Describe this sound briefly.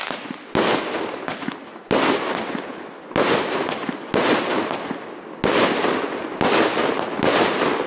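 Klasek Compound Signature Range C2003SIG, a 200-shot 30 mm (1.2") compound fireworks cake, firing without a break.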